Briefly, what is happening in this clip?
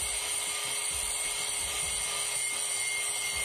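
Electric angle grinder grinding the inside of a Mahindra Bolero pickup's cast-iron brake drum: a steady motor whine under harsh grinding.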